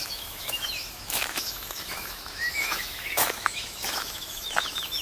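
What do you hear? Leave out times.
Footsteps on a gravel path, a few sharp steps standing out, with several birds singing.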